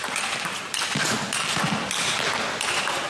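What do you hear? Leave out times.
Table tennis rally.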